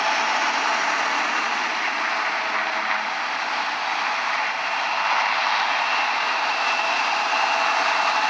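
Embraer E170's twin GE CF34 turbofan engines running at taxi power as the jet rolls slowly: a steady rushing noise with a high engine whine that grows a little stronger about six seconds in.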